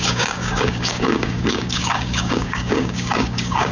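Ice being bitten and chewed: a fast, irregular run of sharp cracks and crunches from a large block of frozen juice ice, several a second, over a low steady hum.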